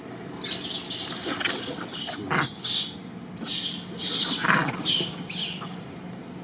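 A run of short, high chirps and squeaks from animals, several a second, starting about half a second in and dying away near the end.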